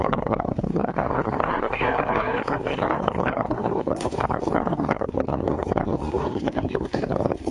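Wind buffeting the camera's microphone, loud and continuous with irregular gusty thumps.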